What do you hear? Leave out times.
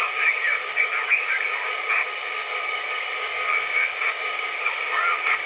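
Sound system of an MTH HO-scale GP35 model locomotive playing its PFA freight radio chatter through the small onboard speaker: thin, tinny two-way-radio voices over a steady hum.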